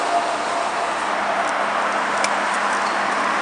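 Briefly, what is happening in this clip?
Electric passenger train approaching on the tracks: a steady rolling rumble at an even level.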